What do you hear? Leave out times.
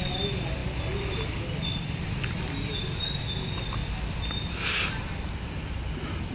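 Crickets chirring steadily in the background, a constant high-pitched trill.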